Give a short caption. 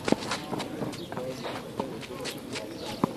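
Tennis balls struck by rackets and bouncing on a clay court during rallies, a series of sharp pops.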